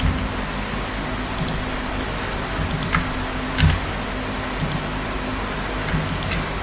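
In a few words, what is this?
mouse and keyboard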